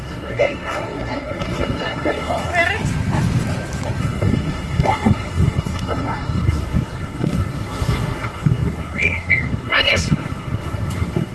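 Irregular soft thuds of footsteps on grass, with a few short wavering pitched cries, one near the start and one near the end.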